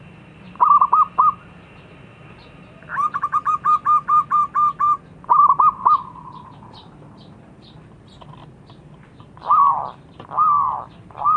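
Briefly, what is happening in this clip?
Zebra dove (perkutut) cooing in phrases of quick, rolling staccato notes, with short pauses between phrases, over a faint steady low hum.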